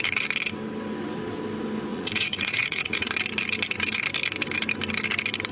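Pulse EDM sparks crackling between a fine-grained graphite electrode and a tantalum plate under dielectric fluid. A dense crackle lasts about a second, stops, then starts again about two seconds in and runs until near the end, where a few sharper single clicks follow.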